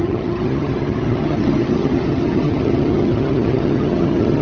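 Air-conditioning unit with a Copeland Scroll compressor running: a loud, steady mechanical rumble.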